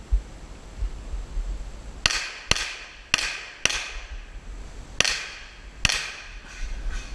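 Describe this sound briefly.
Semi-automatic pistol shots fired mostly in quick pairs, around sixteen sharp cracks in all, each with a brief echoing tail, with a few lighter clicks between the strings.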